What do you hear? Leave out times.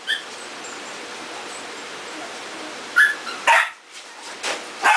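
Young Pembroke Welsh corgi puppies giving short, high yips and little barks, about nine scattered through, some in quick pairs.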